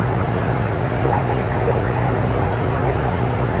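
Background noise of a cheap microphone: a steady low hum and hiss, with a faint high-pitched chirp repeating about three times a second, like a cricket.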